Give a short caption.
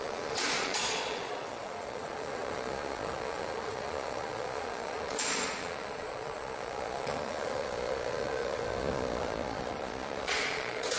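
Large WMW Zerbst CNC faceplate lathe running, its big faceplate turning slowly with a steady hum.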